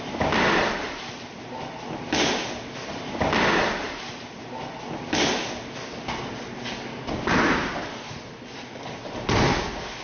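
A series of about six heavy thuds at irregular intervals of one to two seconds, each followed by a short noisy tail.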